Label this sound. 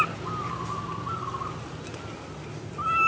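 monkey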